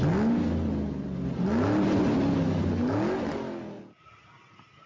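Car engine revved three times, each rev climbing in pitch and falling back, then cut off abruptly about four seconds in.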